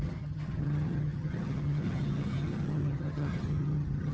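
Small motorcycle engine running at low speed, its pitch shifting up and down as the throttle is eased on and off.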